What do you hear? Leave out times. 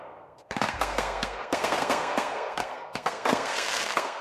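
NICO 'Ninja' 54-shot consumer fireworks battery firing.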